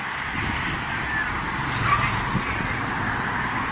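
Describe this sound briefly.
Escort motorbikes passing early on.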